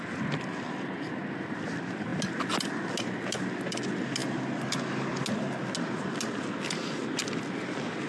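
Riding noise from a bicycle on a street: a steady low rumble of tyres and wind. From about two and a half seconds in, a run of sharp clicks comes roughly twice a second.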